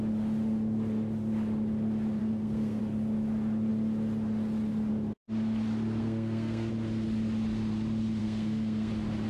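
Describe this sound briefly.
2020 Sea-Doo Fish Pro jet ski's three-cylinder Rotax engine running at an even trolling speed of about 10 knots, a steady drone, with water rushing past the hull and wind on the microphone.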